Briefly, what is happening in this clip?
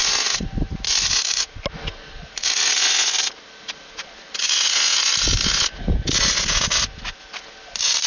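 MIG welder laying a series of short welds on the steel tube chassis.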